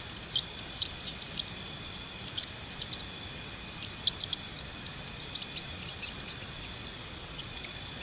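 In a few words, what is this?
cricket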